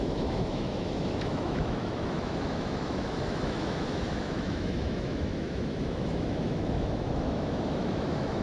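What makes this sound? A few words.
ocean surf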